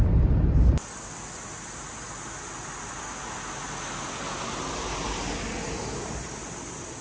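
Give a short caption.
Car driving, heard from inside the cabin: steady engine and road rumble with a few faint clicks.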